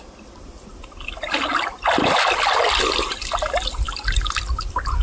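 Cold lake water splashing and trickling as a person moves in it and water runs off the body. The splashing starts about one and a half seconds in and comes in uneven surges.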